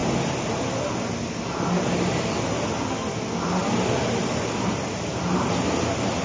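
Rowing machine in use: its flywheel whooshes in surges, swelling with each pull at about one stroke every two seconds.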